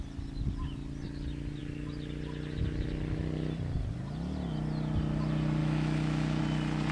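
Yamaha V-Star 650 cruiser's air-cooled V-twin engine running as the motorcycle approaches, growing steadily louder. The engine note dips briefly and climbs again about three and a half seconds in, and the bike is loudest as it comes up close near the end.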